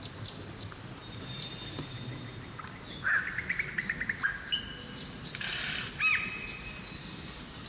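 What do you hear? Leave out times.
Forest birdsong.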